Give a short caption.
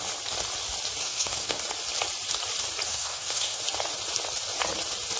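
Diamonds of leavened gnocco fritto dough deep-frying in peanut oil at about 165 °C: a steady high sizzle with scattered small crackles as the dough puffs up.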